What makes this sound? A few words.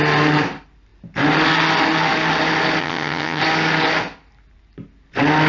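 immersion blender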